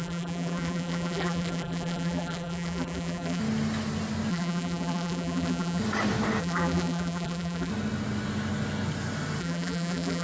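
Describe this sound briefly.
Diesel engine of a Hitachi amphibious long-reach excavator running steadily, working harder during two long stretches as the hydraulics are loaded.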